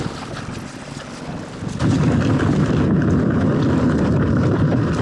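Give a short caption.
Wind rushing over a handlebar-mounted action-camera microphone, mixed with a Commencal Meta TR mountain bike's tyres rolling and rattling down a dry, rocky dirt trail.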